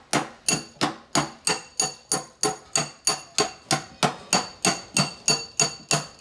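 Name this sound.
dent repair tapping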